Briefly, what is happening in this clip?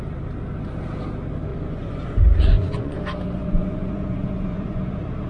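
Car engine and road noise heard from inside a moving taxi's cabin.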